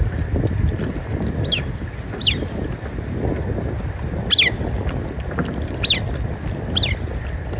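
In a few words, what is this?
otter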